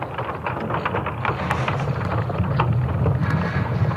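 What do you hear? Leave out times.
Sonification of Earth's magnetic field built from ESA Swarm satellite magnetic data.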